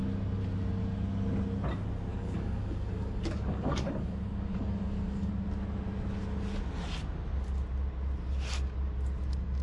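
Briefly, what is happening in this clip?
Dump truck's diesel engine idling steadily.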